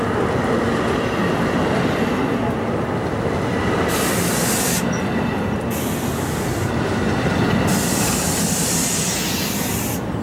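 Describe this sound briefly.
New Jersey Transit bilevel commuter coaches rolling past close by, a continuous rumble of wheels on rail.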